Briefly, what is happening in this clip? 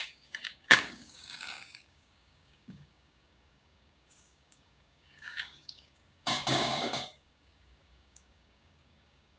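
Handling noises while a small alcohol lamp is lit.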